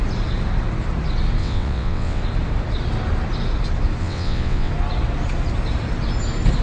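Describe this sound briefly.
Laptop keyboard typing.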